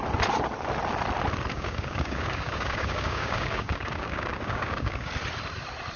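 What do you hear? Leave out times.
Motorcycle riding along the road: engine running under the steady rush of wind on the microphone, the noise swelling and easing with speed.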